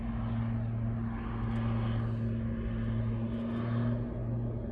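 OV-10 Bronco's twin Garrett T76 turboprop engines and propellers give a steady low drone as it flies overhead, with a second hum an octave above.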